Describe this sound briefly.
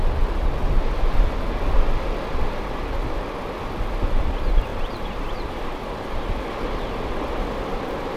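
Ocean surf washing onto a beach.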